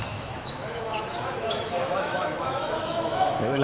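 Indoor basketball arena ambience: a low crowd murmur in a large hall, with a single low thud of a basketball bouncing on the hardwood floor just after the start.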